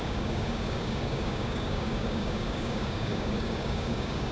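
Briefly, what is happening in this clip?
Steady cockpit noise of a Boeing 737-800 on short final approach: air and engine noise at an even level, with a faint steady low hum underneath.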